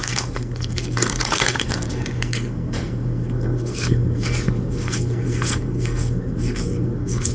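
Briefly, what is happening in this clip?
A Magic.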